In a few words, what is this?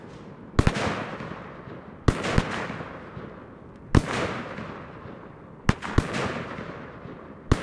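fireworks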